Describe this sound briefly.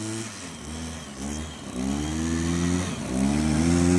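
Arctic Cat Kitty Cat children's snowmobile engine running as it pulls a sled toward the camera.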